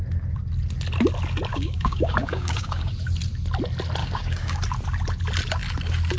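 Small splashes and sloshing from a hooked little brown trout at the water's surface, with scattered crackles of dry reeds and a steady low wind rumble on the microphone.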